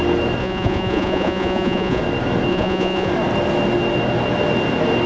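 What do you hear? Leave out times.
Heavy machinery running steadily, with a constant high-pitched whine over a dense mechanical noise.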